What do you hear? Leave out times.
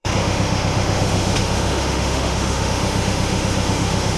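Diesel engine of a tractor backhoe loader running steadily.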